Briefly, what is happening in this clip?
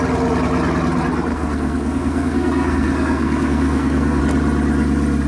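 2017 Camaro SS's 6.2-litre V8 starting.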